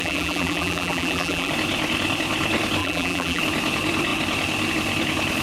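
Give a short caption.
Icom IC-R8600 receiver's speaker playing 2.4 GHz WiFi demodulated in AM: a faint, steady buzzing hiss with a constant high whine running through it.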